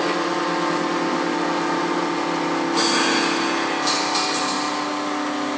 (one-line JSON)
{"title": "Museumsplatz, Wien, Austria - Jean Tinguelys Méta-Harmonie Sculpture at MUMOK [Recorded Nov, 2013]", "date": "2013-11-19 15:47:00", "description": "Audio recording of Jean Tinguely's sound sculptrure Méta-Harmonie (Build 1978) - located in the usbelevel of the MUMOK museum in Vienna, AU.\nMéta-Harmonie is a three-part machine-sculpture build of various found objects, 3 electric motors, 236.22 inch x 114.17 inch x 59.06 inch.\nRecorded using Zoom H2n handheld recorder, placed in the middle of the sculpture. Recorded in surround mode and later matched to stereo recording.", "latitude": "48.20", "longitude": "16.36", "altitude": "184", "timezone": "Europe/Vienna"}